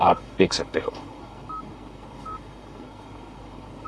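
A few brief voice sounds in the first second, then two short, faint beeps about a second apart from the Hyundai Creta's dashboard touchscreen, confirming taps on its 360-degree camera view buttons.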